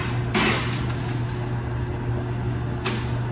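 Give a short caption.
Microwave oven running with a steady hum while butter melts. Sharp knocks and clatters of kitchen items come through it.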